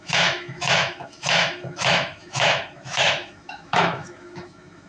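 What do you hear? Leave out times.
Kitchen knife cutting through raw potato on a wooden cutting board.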